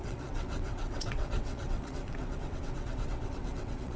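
Platinum President fountain pen's broad cursive italic nib scratching across paper in quick, repeated back-and-forth strokes as it shades in an ink swatch. The strokes are faint.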